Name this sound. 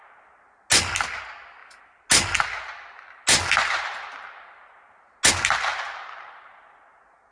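gun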